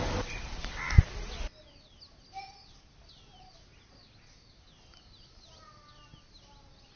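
A loud rushing noise on the phone microphone with a sharp knock, cut off abruptly about a second in. Then many faint birds chirping, short rising and falling calls repeated over and over, with a few lower calls among them.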